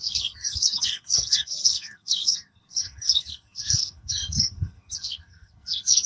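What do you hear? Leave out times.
A flock of small birds chirping continuously in quick, short, high-pitched notes, with intermittent low rumbling underneath.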